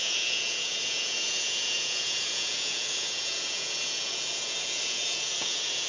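Hydraulic pump and motor of a 1/14-scale LESU 9150 RC excavator running steadily, a high, even whine and hiss, while the upper body slews round on its turntable.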